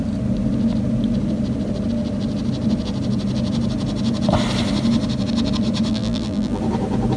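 Ballpoint pen scratching on drawing paper in quick, short back-and-forth hatching strokes, faint, as shading is laid down.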